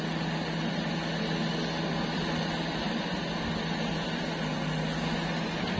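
Diesel engines running steadily, a JCB 3DX backhoe loader working its digging arm with tractors idling alongside; an even, continuous low drone.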